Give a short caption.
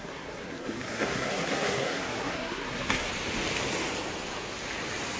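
Sea surf.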